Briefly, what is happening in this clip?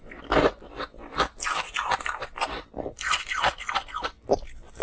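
Ice being bitten and chewed close to a clip-on microphone.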